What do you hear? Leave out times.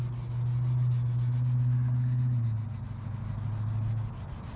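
Hand wet-sanding an oxidized plastic headlight lens with fine 2000-grit sandpaper on a foam disc holder: a continuous back-and-forth rubbing.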